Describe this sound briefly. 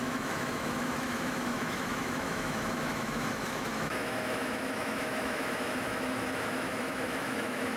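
Rows of Rieter ring spinning frames running in a spinning mill hall: a steady, dense machine din with a constant low hum underneath.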